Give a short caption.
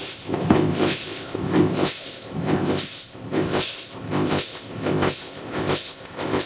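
Small 15-inch gauge steam locomotive chuffing as it accelerates, with steam hissing from its open cylinder drain cocks.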